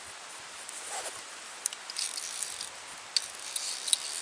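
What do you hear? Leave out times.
A fishing reel working in short bursts of fine, high-pitched ticking, about eight of them, while the bent rod plays a hooked fish.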